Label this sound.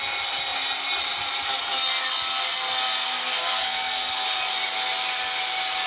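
circular saw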